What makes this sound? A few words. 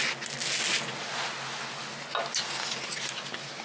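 hand handling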